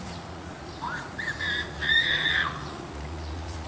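California sea lion pup calling: one high call that rises at the start and lasts about a second and a half.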